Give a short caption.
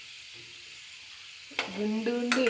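Hot oil sizzling steadily in a steel kadai as pieces of pal cake deep-fry and are turned over, with light clinks from a metal spoon.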